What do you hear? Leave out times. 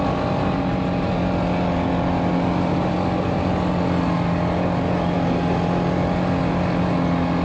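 ATV engine running steadily as the quad rides along a dirt trail.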